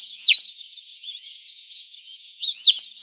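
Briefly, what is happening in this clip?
Birdsong: a steady scatter of small high chirps, with two pairs of loud, sharply falling whistled calls.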